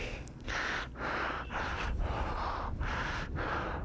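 A person breathing hard and fast close to the microphone, a regular run of loud breaths about every half second, over a low wind rumble on the mic.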